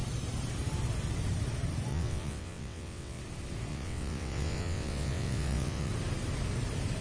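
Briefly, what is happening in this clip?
Steady low rumble of a slowly moving vehicle heard from on board: engine and road noise, with no clear tones.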